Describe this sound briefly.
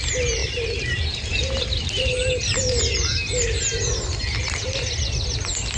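Dawn chorus: many birds singing at once.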